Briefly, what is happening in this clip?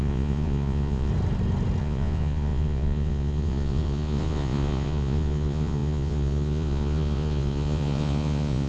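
Honda CA77 305 Dream's twin-cylinder four-stroke engine running under way, its note holding fairly steady, with a rush of wind and road noise.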